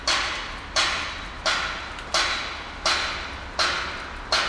Weston Homes Reading Riverside Construction of 112 flats has been going on for a year. We as local residents over six years managed to get planning proposals overturned, but at the eleventh hour it went to central government and was approved. The lady inspector of development said that "it would have no effect on the local environment" Sony M10 with custom boundary array.